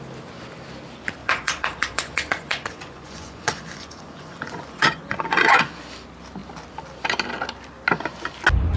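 Corn masa slapped between the palms, about ten quick slaps a little over a second long, as a tortilla is patted out by hand. Then a metal pot lid and spoon clink and scrape as beans are stirred in a small pot, with one sharp clink near the end.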